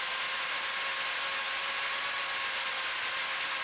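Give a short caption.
Micro FPV quadcopter's HGLRC 1104 7500kv brushless motors spinning Gemfan 3018 props in flight: a steady, buzzing whine with a hiss of prop wash.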